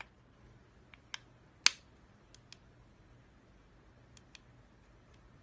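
Plastic charging case of the Mini-2 TWS wireless earbuds clicking as it is handled: about eight sharp clicks, several in quick pairs, the loudest a little under two seconds in.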